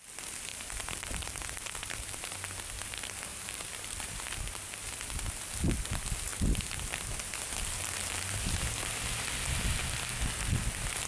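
Wind-driven sleet and rain pattering, a dense hiss full of small ticks. Wind buffets the phone's microphone with low rumbling gusts from about five and a half seconds in, growing stronger near the end.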